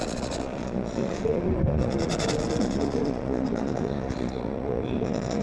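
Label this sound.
pencil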